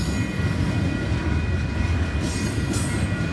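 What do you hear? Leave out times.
Double-stack intermodal freight train's loaded well cars rolling past close by. There is a steady low rumble.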